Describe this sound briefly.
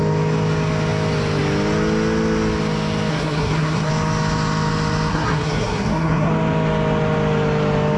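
SCAT hovercraft engine and fan running hard under way.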